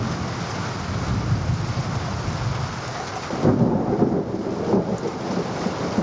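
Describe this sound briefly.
Heavy rain falling steadily with rolling thunder.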